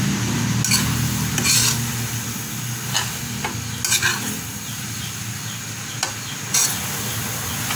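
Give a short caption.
Metal spatula scraping and clinking irregularly against a metal wok as rice noodles and vegetables are tossed and stir-fried, over a light sizzle and a steady low hum.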